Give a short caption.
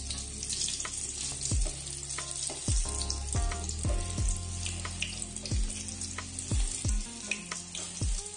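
Battered stuffed spiny gourds sizzling in hot oil in a wok, with repeated knocks and scrapes of a metal spatula against the pan as they are turned over.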